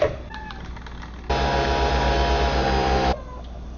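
A knock as a milk-frother jug is lifted, then, about one and a half seconds in, the motor of a Nespresso coffee appliance whirring loudly with a pulsing hum for about two seconds before cutting off suddenly.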